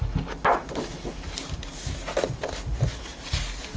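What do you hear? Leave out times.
Thick paper pages of a colouring book rustling as a hand smooths them flat and turns them over, with soft thumps as the pages settle.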